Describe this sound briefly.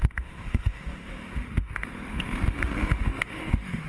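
Dirt bike engine ridden hard on a motocross track, revving up and dropping back over and over as the rider works the throttle and gears over the jumps. Wind buffeting and frequent knocks and thumps cut across it on the on-board microphone.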